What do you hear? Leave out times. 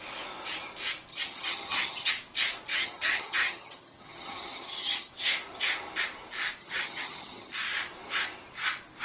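A Tatara Masamune titanium safety razor scraping through stubble and lather in many short strokes.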